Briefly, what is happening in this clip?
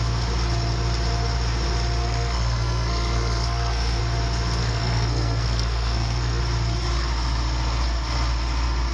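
MTZ-892 tractor's four-cylinder diesel engine running steadily under load, pulling a field cultivator, heard from inside the cab.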